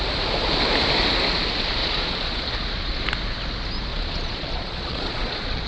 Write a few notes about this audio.
Small fishing port, Sound of the waves, The weather is very hot